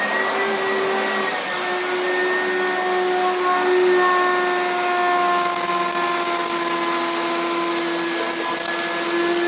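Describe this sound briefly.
Upright vacuum cleaner running on carpet: a steady motor whine with a strong hum underneath, its pitch wavering slightly now and then as it is pushed over clumps of lint and dirt.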